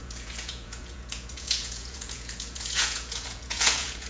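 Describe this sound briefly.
Trading-card pack wrappers crinkling and tearing as packs are ripped open and crumpled, in repeated short clusters of rustling, over a steady low hum.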